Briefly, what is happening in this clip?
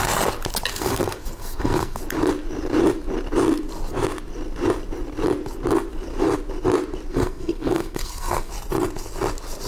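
Close-miked crunching of crumbly white ice being bitten and chewed: dense crackling of ice breaking between the teeth.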